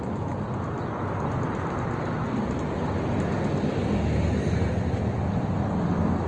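Steady low hum of road traffic, with a low rumble swelling slightly about three and a half to four and a half seconds in.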